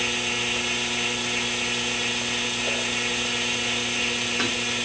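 Steady electrical mains hum from a vintage Sentinel 430 tube television chassis, switched on through a variac at reduced voltage for its first power-up with the tubes warming.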